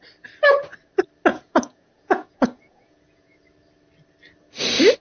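Stifled laughter from women holding their hands over their mouths: a string of short, squeaky bursts, then a breathy, gasping laugh near the end.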